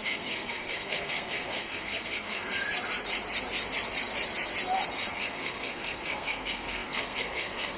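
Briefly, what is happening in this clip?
Cicadas singing: a loud, high buzz that pulses rapidly and evenly.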